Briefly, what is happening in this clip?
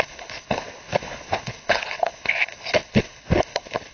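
Hands handling the cardboard collection box and its contents make about ten light, irregular clicks and taps, with faint rustling between them.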